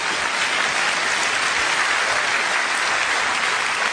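Large audience in a hall applauding steadily.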